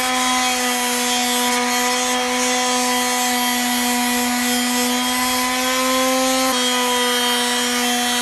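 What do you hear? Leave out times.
Electric palm sander with 80-grit sandpaper running on painted wood, a steady motor hum whose pitch wavers slightly as the sander is worked along the frame.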